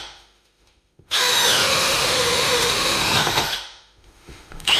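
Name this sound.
cordless drill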